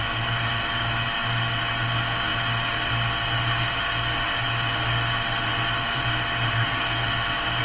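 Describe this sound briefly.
Studer S33 CNC grinder's grinding wheel running against a steel gear face while grinding, a steady machine sound with several held tones.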